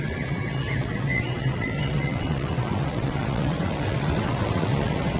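Steady low rumbling outdoor background noise, with a few faint, short, high chirps about half a second to two seconds in.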